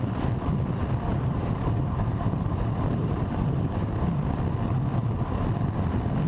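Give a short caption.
Steady wind rumble on a seatpost-mounted GoPro Hero3 as a road bike rides at about 45 km/h, a constant low rush.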